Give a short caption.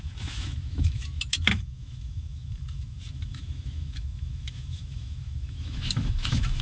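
Small metal clicks, clinks and rustles as parts of a Jetboil camp stove are handled and fitted together, over a steady low rumble.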